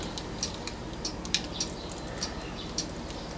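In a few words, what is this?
ticking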